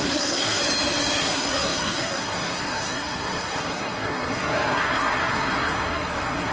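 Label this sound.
freight train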